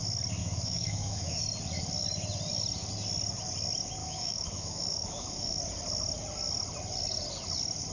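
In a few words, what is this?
insect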